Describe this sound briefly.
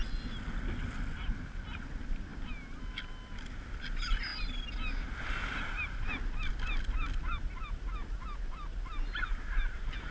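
A flock of gulls calling, many short cries overlapping.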